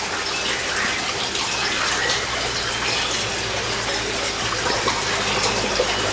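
Steady sound of running water, an even rushing hiss.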